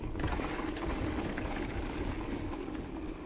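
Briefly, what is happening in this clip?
Mountain bike ridden down a dirt trail, heard from a chest-mounted action camera: tyres rolling over dirt, wind on the microphone, and frequent clicks and rattles from bumps.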